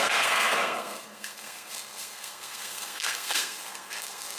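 About a second of loud rustling and tearing as packaging is wrestled open, then quieter handling with two light knocks about three seconds in.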